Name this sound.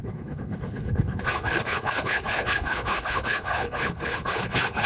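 handsaw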